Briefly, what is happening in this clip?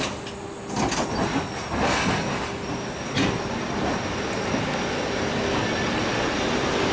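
Express passenger train hauled by an EP2K electric locomotive passing close by. The steady rumble of coach wheels on the rails.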